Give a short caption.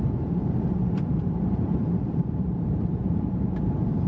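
Airbus A330-300 cabin noise in cruise: the steady low drone of the engines and rushing airflow.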